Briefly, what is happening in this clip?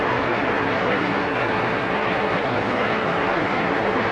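Light aircraft engine and propeller running steadily, heard from aboard an aircraft in flight, under a constant rush of wind noise.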